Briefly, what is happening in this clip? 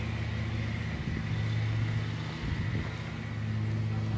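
Steady low mechanical hum, like an engine or motor running nearby.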